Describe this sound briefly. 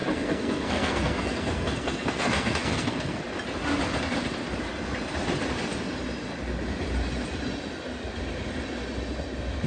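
Long string of freight tank cars rolling steadily past, the steel wheels clacking rhythmically over the rail joints under a continuous rumble.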